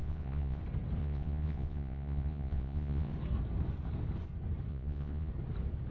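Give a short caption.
Car cabin noise while driving slowly over a rough, unpaved dirt and gravel road: a steady low rumble of tyres, suspension and engine.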